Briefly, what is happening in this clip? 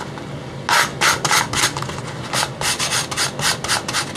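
A freshly sharpened chef's knife with a 1200-grit edge slicing through folded newspaper.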